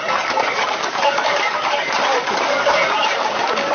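Horses' hooves clattering on the road in a dense mix with a crowd's shouting voices, over a faint steady hum.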